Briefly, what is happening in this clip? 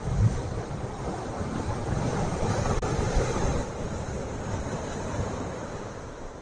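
Sea waves surging in and breaking over large boulders on a rocky shore, swelling and falling in several surges, with wind buffeting the microphone.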